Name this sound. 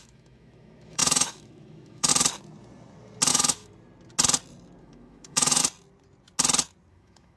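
airsoft machine gun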